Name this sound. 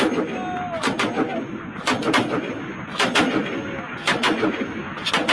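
machine gun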